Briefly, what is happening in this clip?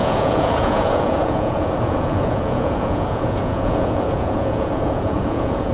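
Stadler GTW 2/6 railcar running along the line, heard from the driver's cab: a steady rumble of wheels on rail and running gear.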